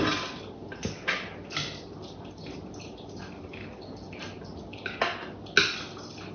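Spatula scraping thick beef rendang out of a stainless steel Thermomix mixing bowl, with a wet slop of curry dropping into the serving pot at first. After that come a few separate short scrapes and clinks of the spatula on the bowl, the loudest about five and five and a half seconds in.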